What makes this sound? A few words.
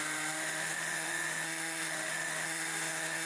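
model engine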